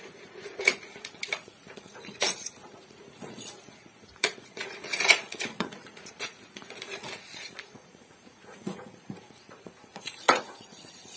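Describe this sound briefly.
Long-handled ladle stirring cracked-wheat porridge in water in a metal pan on a gas stove: irregular scrapes and knocks of the ladle against the pan, a dozen or so scattered through.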